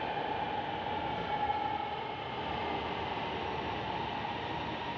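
Electric metro train running beside the platform: a steady rumble with a faint high whine over it.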